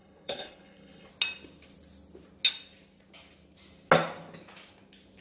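Metal spoon clinking and scraping against a plate of rice: a handful of separate sharp clinks, the loudest about four seconds in.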